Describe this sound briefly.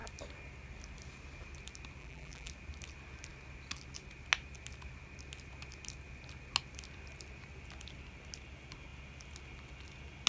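Small dog (Chihuahua) gnawing on a chew bone held in a hand: faint, scattered clicks and crunches of teeth on the bone, with a few sharper clicks.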